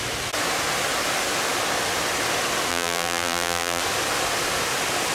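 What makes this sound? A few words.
waterfall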